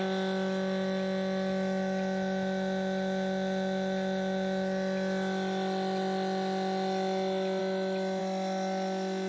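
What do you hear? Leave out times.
Milking machine's vacuum pump unit running with a steady, even hum.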